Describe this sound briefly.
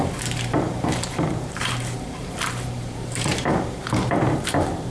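A silicone spatula pressing and scraping a sticky, hardening peanut butter and corn flake mixture into a glass baking dish, making irregular scrapes and taps against the glass.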